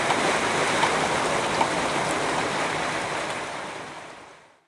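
Heavy rain falling steadily, a dense hiss with a few scattered drop ticks. It fades out shortly before the end.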